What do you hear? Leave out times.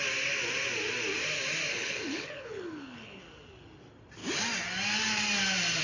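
Air-powered die grinder spinning a wheel against a metal bicycle fender, its pitch sagging and wavering as it is pressed into the metal, over a steady hiss.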